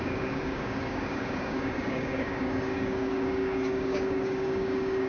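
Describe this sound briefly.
Steady, loud engine-room noise from a running marine diesel, a constant drone with two humming tones under a wide hiss.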